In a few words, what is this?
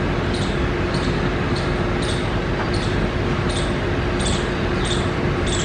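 chirping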